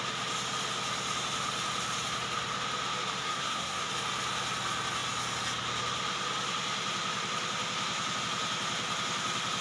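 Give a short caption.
Large band saw running steadily, its blade cutting lengthwise through a short hardwood log as it is pushed along the table. A constant high whine over an even hiss, with no pauses.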